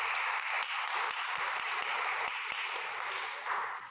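A church congregation applauding: a steady round of hand clapping that tails off near the end.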